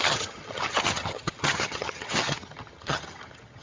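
Footsteps: a string of irregular soft steps and rustles, with a sharper one about three seconds in.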